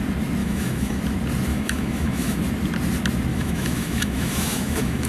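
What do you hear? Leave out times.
Light metallic clicks and scrapes of a 3 mm hex key working the screws of a plastic headrest-monitor mount, with hands handling the mount on the headrest posts, over a steady low hum.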